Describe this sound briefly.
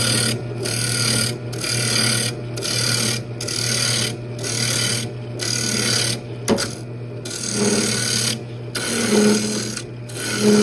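Wood lathe: a few faint clicks of handling.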